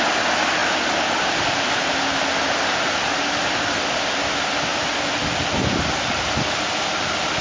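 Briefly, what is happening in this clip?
Steady outdoor rush of wind and the ship's wake washing along the canal bank. Wind gusts buffet the microphone several times.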